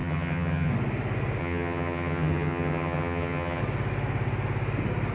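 A machine running steadily: a low hum with a fast, even throb.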